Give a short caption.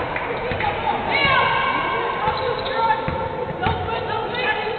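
Basketball being dribbled on a hardwood court during play.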